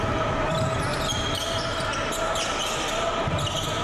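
Basketball being dribbled on a hardwood gym court, with repeated low thumps of the bounces in the echo of a large gym, over spectator chatter.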